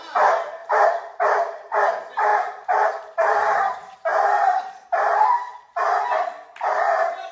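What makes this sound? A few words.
dog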